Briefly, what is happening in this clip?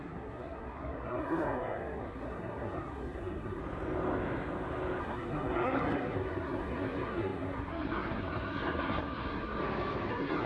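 Twin-engine widebody jet airliners climbing out after takeoff at full thrust, a loud steady jet roar overhead. An engine whine slowly falls in pitch as the aircraft passes.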